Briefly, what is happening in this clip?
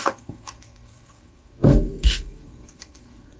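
Cardstock being handled on a desk: faint rustling and paper sliding, with a few short taps and knocks.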